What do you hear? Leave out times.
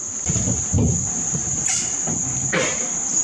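A steady, high-pitched insect drone, broken by four sharp clicks at irregular intervals.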